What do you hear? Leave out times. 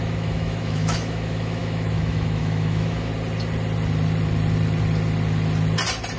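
Yanmar VIO12 mini excavator's small diesel engine running steadily while the boom, arm and bucket are worked, the note swelling a little under hydraulic load. A few sharp metallic knocks come through.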